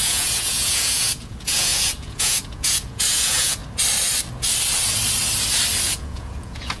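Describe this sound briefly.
Aerosol can of brake cleaner hissing as it is sprayed onto a brake caliper: long sprays with a brief break.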